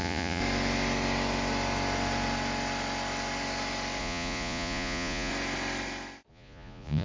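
Air compressor running steadily, a hum with a whine over a hiss, which cuts off suddenly about six seconds in; a single faint knock follows near the end.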